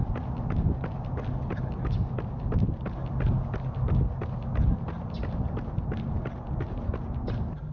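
Running footsteps: Nike Vaporfly Next% 2 running shoes striking pavement in a steady rhythm of about three strides a second, over a steady low rumble.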